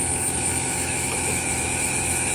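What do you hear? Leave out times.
Steady background noise: a low hum with a high, even drone over it, and a few faint clicks.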